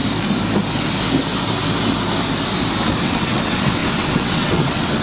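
CH-47 Chinook helicopter's turbine engines running, a steady even rush of noise.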